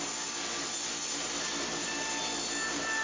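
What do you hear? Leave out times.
Hitachi CB75F bandsaw, with a 3-inch, 1-tooth-per-inch blade, ripping rough-sawn white oak boards, along with the steady running of a dust collector and several steady whining tones from the machines.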